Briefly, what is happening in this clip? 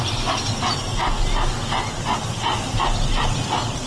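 LNER B1 class 4-6-0 steam locomotive working a train and climbing away, its exhaust chuffing in a steady, even beat over a low rumble. Brief high chirps come through a few times.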